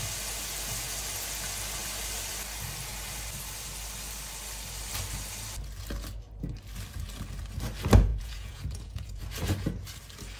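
Oil sizzling steadily as potato cubes fry in a pan. More than halfway through, the sizzle gives way to a slotted spoon and spatula knocking and scraping in a nonstick frying pan as the fried potatoes are tipped in and stirred through the chicken, with one louder knock a little after that.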